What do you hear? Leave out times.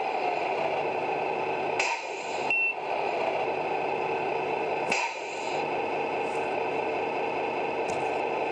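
The Tamiya Scania R620 RC truck's sound unit plays a running diesel engine through its small onboard speaker.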